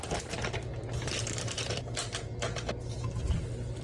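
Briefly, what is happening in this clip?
Kitchen handling noises, with scattered clicks and knocks.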